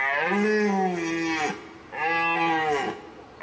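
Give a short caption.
Red deer stag roaring, the rutting call of a stag.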